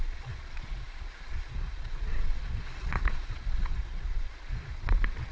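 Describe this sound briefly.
River water running and splashing around an inflatable kayak, with a low, uneven wind rumble on the microphone. Occasional sharp clicks, about a dozen, break through.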